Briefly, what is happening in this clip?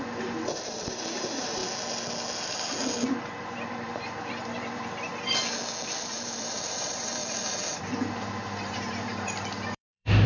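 Electric arc welding on a steel frame.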